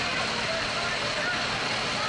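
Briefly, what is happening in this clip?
Thomas Saf-T-Liner C2 school buses idling.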